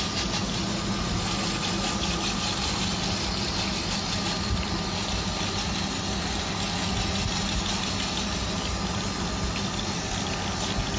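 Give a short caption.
Pressure washer running: a steady motor hum under the hiss of water spray as a dirty mower deck and engine are washed down.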